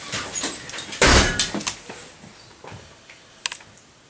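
A heavy thump about a second in, with a few lighter knocks and shuffles around it, then it goes quiet.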